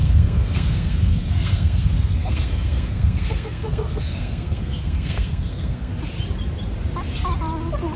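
Free-range chickens clucking as they forage, a few short clucks about four seconds in and a run of clucks near the end, over a low steady rumble.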